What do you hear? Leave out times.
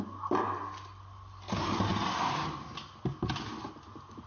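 Metal clinks, knocks and scrapes as hand tools and an aluminium manual gearbox casing are handled on a workbench.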